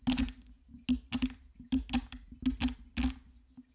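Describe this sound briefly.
ASMR tapping.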